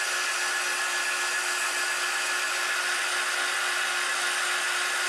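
Bandsaw cutting through a tacked-together block of steel, facing it flat: a steady hiss of the blade in the metal over a constant hum.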